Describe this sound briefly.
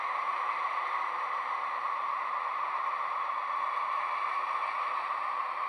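ESU sound decoder in an H0 model FS D345 diesel locomotive, playing a recording of a real D345 diesel engine through the model's small speaker.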